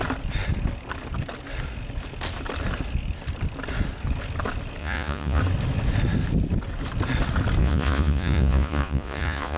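Mountain bike riding fast down a dirt singletrack trail. The tyres rumble over the ground and wind buffets the microphone, with frequent short clicks and rattles from the bike over the rough ground. It gets louder in the second half.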